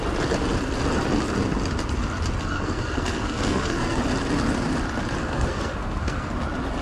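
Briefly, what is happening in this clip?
City street traffic: a steady rumble of passing vehicles.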